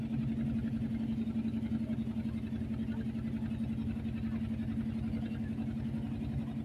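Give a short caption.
Boat engine running steadily, a low drone with fast, even pulses.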